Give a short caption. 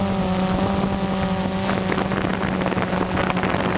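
Quadcopter drone's motors and propellers humming steadily, heard through the drone's own camera, with wind rushing over the microphone.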